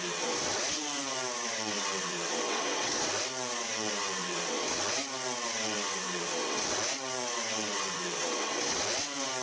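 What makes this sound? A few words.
motorcycle engine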